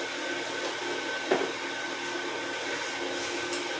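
A steady whirring hum with a thin high whine runs under the cooking. About one and a half seconds in there is a single sharp clack, and near the end a spatula scrapes as it stirs masala in a steel kadai.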